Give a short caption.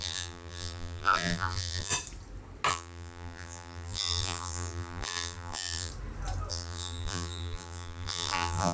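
A spoon clinking, knocking and scraping against a glass bowl while stirring curd into cooked rice, about a dozen separate irregular clinks, with soft mushy stirring in between.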